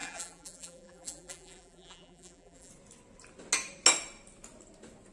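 Metal fork and serving spoons clinking on ceramic plates and a glass serving bowl: a scatter of light clicks, with two louder clinks close together about three and a half seconds in.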